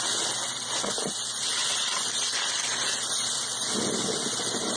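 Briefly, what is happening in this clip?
Sudsy sponge squeezed by gloved hands.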